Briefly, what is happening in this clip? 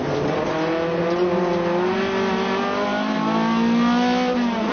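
Alfa Romeo race car's engine running hard at racing speed, its pitch climbing through the revs and dropping sharply a few times, at gear changes or braking.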